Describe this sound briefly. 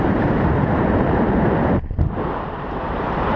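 Loud wind rushing over a hand-held action camera's microphone while descending under an open parachute canopy.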